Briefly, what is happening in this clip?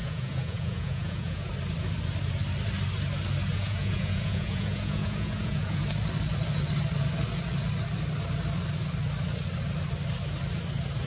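Loud, steady, high-pitched insect chorus that does not let up, over a steady low rumble like an engine running somewhere off.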